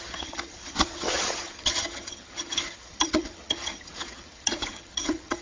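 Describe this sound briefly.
Snow being scooped by hand and packed into the funnel on top of a stainless-steel samovar, filling it with snow in place of water: crunching and scraping snow with short taps and clinks on the steel.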